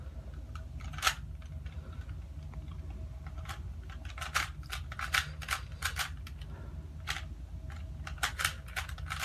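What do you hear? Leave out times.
Rubik's brand 3x3 plastic cube being solved by hand: its layers turning with irregular clicks and clacks, some single and some in quick runs of several turns, with pauses between.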